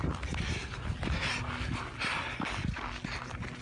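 A hiker breathing hard while climbing, with two heavier breaths, and irregular footsteps on snowy, rocky ground.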